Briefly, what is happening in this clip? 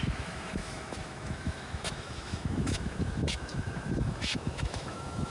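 Wind buffeting the microphone in uneven low gusts, with a few faint clicks.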